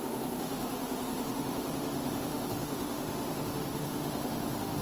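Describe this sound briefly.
Multi-head Yonthin embroidery machine running, its needle heads stitching in a fast, steady mechanical rhythm.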